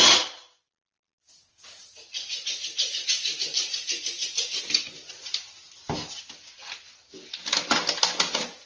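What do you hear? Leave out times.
Household clatter of dishes and cutlery in separate bursts.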